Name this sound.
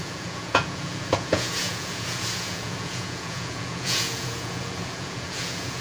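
ladle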